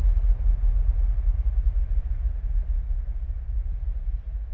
Cadzand, Nederlands - Container ships
Complicate sound. While I was sleeping here at night, I wished to record the deaf sound of the uninterrupted ballet of container ships. In aim to smother the sea sound and to maximize the sound of the boats, I put the recorder inside the sleeping bag and put volume level to high. Result is a strange sound, probably not exactly the truth, but notwithstanding representative.
Cadzand, Netherlands